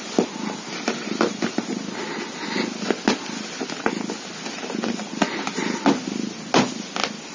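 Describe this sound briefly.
Domestic cat purring steadily while being stroked and scratched.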